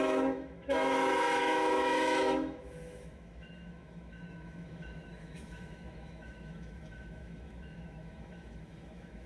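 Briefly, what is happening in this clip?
Diesel locomotive air horn blowing five blasts, long, short, long, short, long, each a loud, steady multi-note chord. A steady low train rumble runs underneath and carries on after the horn stops.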